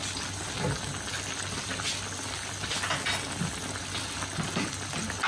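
Pumpkin cubes in a shallow broth in a wok, simmering with a steady bubbling and scattered small pops, and one sharp click near the end.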